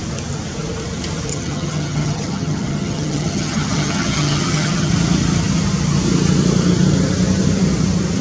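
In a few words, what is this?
ambient noise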